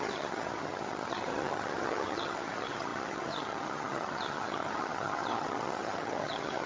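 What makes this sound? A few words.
bird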